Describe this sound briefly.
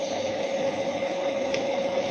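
Lennox high-efficiency gas furnace running with its burners lit: the inducer fan motor's steady hum with a constant whine.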